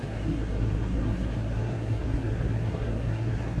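Steady low rumble of a car driving along a country road, engine and tyre noise heard from inside the cabin.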